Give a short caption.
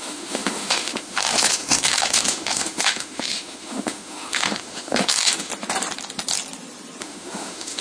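Irregular scratching and rustling of a sofa's woven fabric cover as a cat grapples with a fur toy mouse on it, in short uneven scuffs.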